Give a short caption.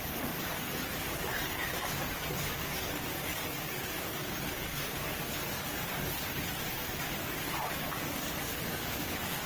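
Tap water pouring in a steady stream onto a large wahoo on a wooden cutting board as it is washed.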